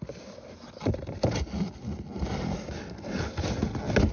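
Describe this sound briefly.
Close scraping and rubbing right on a phone's microphone as the covered phone is handled or moved, in long stretches with short pauses.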